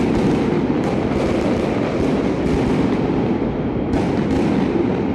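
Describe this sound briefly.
Aerial fireworks barrage: a dense, continuous stream of bangs and crackling as shells burst in quick succession.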